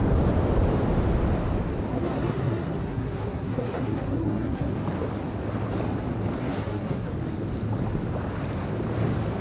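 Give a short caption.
Surf breaking and washing up a sandy beach, a steady rushing.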